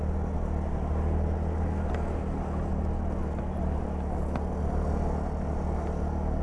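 TVS Ntorq scooter's single-cylinder engine running steadily while riding, under a haze of wind and road noise.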